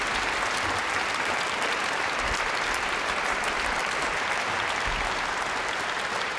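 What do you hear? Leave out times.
Audience applauding.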